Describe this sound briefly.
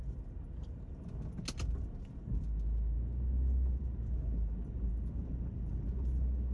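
2002 Jeep Liberty engine running while the Jeep pushes snow with its plow.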